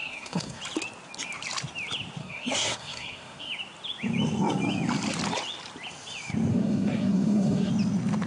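Boxer dog growling low, in two stretches: a short one about halfway through and a longer one of about two seconds near the end.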